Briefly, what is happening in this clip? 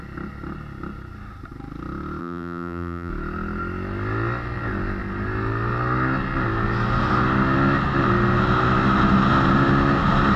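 Honda CRF80F dirt bike's small single-cylinder four-stroke engine being ridden: it accelerates through the gears, pitch climbing and dropping back at each shift.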